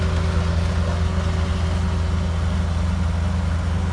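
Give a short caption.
HAMM HD 110 tandem asphalt roller's diesel engine running steadily, growing slowly quieter as the roller moves away.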